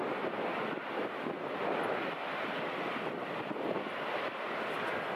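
Distant Airbus A380's four jet engines running at low power as the plane taxis, a steady rushing rumble.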